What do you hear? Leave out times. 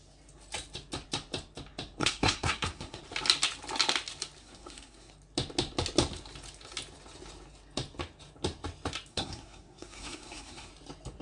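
Vacuum cleaner running on carpet, with sharp crackles as it sucks up gritty debris.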